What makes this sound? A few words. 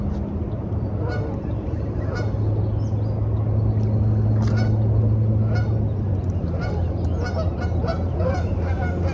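goose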